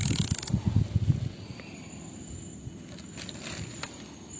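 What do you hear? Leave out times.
Fishing reel cranked by hand to wind in the line.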